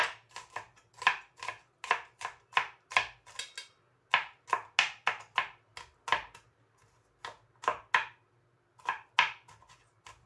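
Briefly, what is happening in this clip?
Kitchen knife chopping ingredients on a plastic cutting board.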